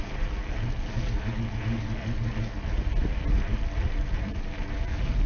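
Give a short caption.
Wind buffeting the microphone of a camera on a moving mountain bike: a loud, unbroken low rumble.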